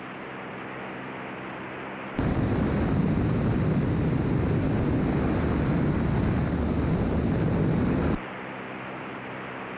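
Single-engine light aircraft (Inpaer Conquest 180) engine and propeller heard as a steady droning hum inside the cabin. About two and a half seconds in, the sound switches for roughly six seconds to a louder rush of wind and engine noise on an outside-mounted camera, then returns to the cabin hum.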